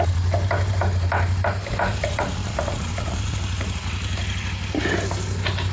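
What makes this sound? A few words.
hand driver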